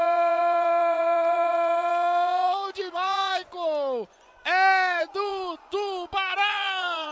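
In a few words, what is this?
commentator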